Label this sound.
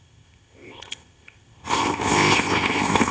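drinking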